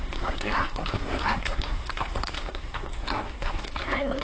three horse riders passing by on a path in the woods
soundmap nrw - social ambiences and topographic field recordings
Windeck, Germany